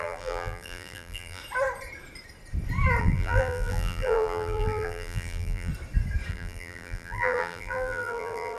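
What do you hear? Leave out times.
Hunting hounds baying on a wild boar's trail: long, drawn-out bays, one after another.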